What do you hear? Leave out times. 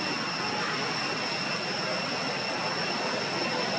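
Steady outdoor background noise: an even rushing sound with a thin, constant high-pitched whine on top. No separate calls or knocks stand out.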